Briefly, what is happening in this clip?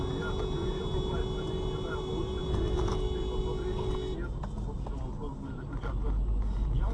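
Vehicle and road rumble.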